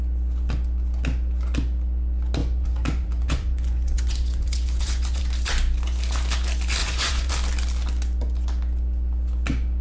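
Foil trading-card pack wrappers being torn open and crinkled by hand, with scattered clicks and rustles as the cards inside are handled, busiest in the middle. A faint steady low hum runs underneath.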